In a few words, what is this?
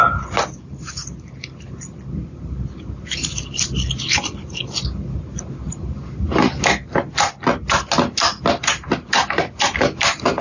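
slime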